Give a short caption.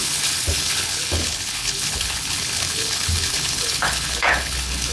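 Wooden spatula scraping and tapping against a metal wok as scrambled eggs with onion are stirred, over a steady sizzle of frying.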